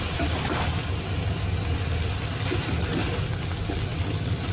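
Rice noodles and toppings sizzling gently in a nonstick frying pan over low heat as they are tossed with chopsticks, with a few light clicks of the chopsticks against the pan.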